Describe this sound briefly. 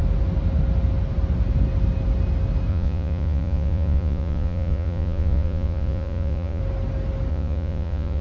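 Ship-board ambience: a steady low rumble of machinery and wind, with a constant hum held at one pitch.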